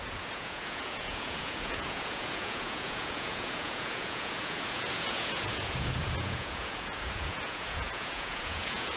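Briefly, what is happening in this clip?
Ocean surf washing onto a beach.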